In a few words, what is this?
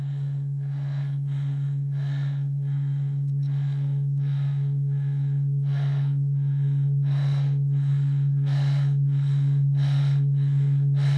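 breathing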